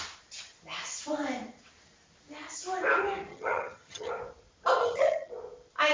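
A dog giving a few short barks and vocal sounds, with speech-like sounds in between.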